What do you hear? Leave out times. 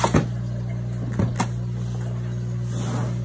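Handling noise as an Autel MaxiSys Ultra scan-tool tablet is lifted out of its moulded plastic carry case.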